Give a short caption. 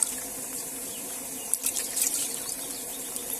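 Water pouring and trickling over a steady hum.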